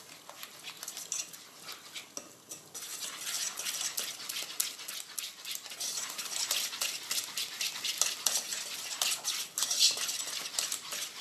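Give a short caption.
Wire whisk beating flour into a thick chocolate cake batter in a metal saucepan, scraping and clattering against the sides of the pan in quick strokes.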